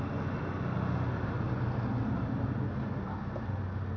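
Steady low rumble of a running engine nearby, with a hum held at one pitch.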